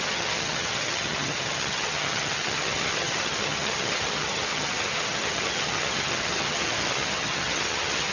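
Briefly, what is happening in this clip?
Water pouring over a stepped weir, a steady rushing hiss.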